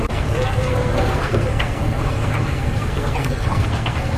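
Water gurgling and splashing along the hull of a small canal boat under way, over a steady low rumble.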